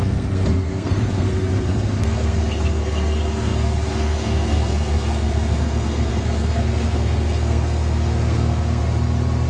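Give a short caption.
Motorcycle engines running at low speed in a large procession: a loud, steady low engine note that shifts in pitch a few times as the bikes change speed, over constant road and wind noise.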